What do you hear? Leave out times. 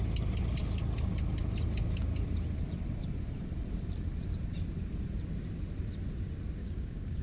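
A low, steady rumble like a distant engine.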